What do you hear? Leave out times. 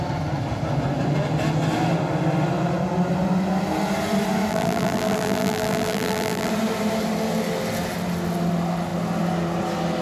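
A field of pure pony class dirt-track race cars running laps on a clay oval, several engines at once, their pitch rising and falling as they accelerate out of the turns and lift into them.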